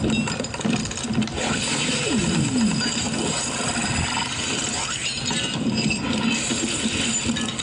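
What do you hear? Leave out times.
A folded paper instruction leaflet being opened out and handled, a dense rustling and crackling of paper with many small clicks.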